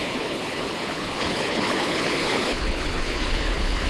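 Ocean surf washing on a sandy beach as a steady hiss of noise, with wind buffeting the microphone as a low rumble from about two-thirds of the way through.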